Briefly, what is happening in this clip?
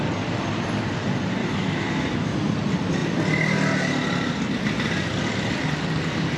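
Busy city street traffic: a steady, loud din of vehicle engines and tyres running past.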